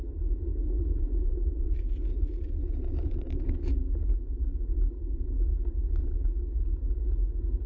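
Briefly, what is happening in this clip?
Steady wind buffeting on the microphone and tyre rumble from a bicycle riding along a paved trail.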